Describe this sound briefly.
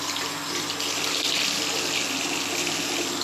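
Bathroom tap running into a sink while a face is washed by hand, with irregular splashes of water.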